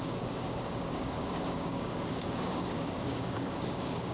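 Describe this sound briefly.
Steady road noise of a car driving at highway speed, heard from inside: tyre rumble and engine drone.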